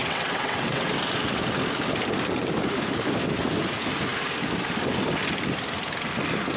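Big surf breaking on the shore: a steady rushing noise, with wind gusting on the microphone.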